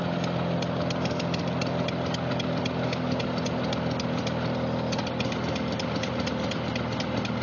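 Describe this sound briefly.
Kohler Command Pro 25 air-cooled V-twin engine on a Vermeer BC625A wood chipper running steadily at speed.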